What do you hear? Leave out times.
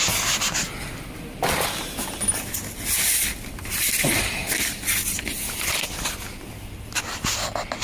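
Old paper sheets rustling and crinkling in irregular bursts as they are handled and leafed through.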